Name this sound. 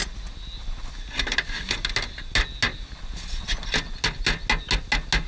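hammer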